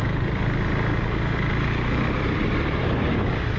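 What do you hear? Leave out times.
Motorcycle engine running steadily as the bike rides along at low road speed, heard from the rider's seat.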